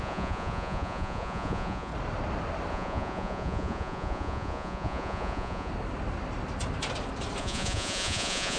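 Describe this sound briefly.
Road salt pouring from a wheel loader's bucket through the steel grate into a plow truck's sander hopper.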